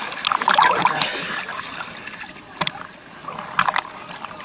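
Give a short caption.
Seawater sloshing and splashing against a camera bobbing at the surface of small choppy waves.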